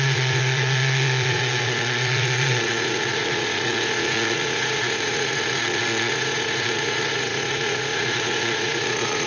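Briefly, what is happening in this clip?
The SH .18 nitro engine of a Redcat Racing Tornado S30 RC car runs on a stand with a glow igniter on its plug.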